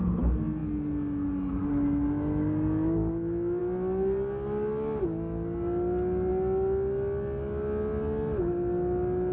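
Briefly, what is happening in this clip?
Porsche 992 GT3's naturally aspirated 4.0-litre flat-six, heard from inside the cabin.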